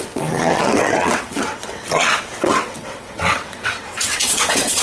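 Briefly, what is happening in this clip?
Two dogs, a Norwegian Elkhound and a setter–Vizsla mix, play-fighting, with growls and barks coming in irregular bursts and quieter stretches between.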